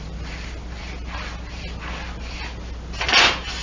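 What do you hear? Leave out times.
A long straightedge knocked down and slid across a sheet of plywood.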